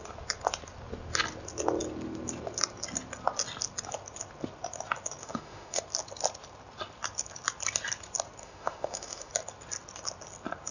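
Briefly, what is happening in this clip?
Sulphur-crested cockatoos crunching seed in their beaks: a continuous, irregular patter of small sharp cracks and clicks.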